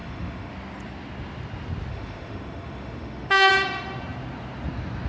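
Approaching electric suburban train sounding one short toot on its horn a little past halfway, over a low rumble from the train.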